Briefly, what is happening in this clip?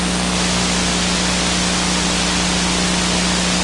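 Steady hiss with a low electrical hum under it and no programme sound: the noise of a blank stretch of videotape played back.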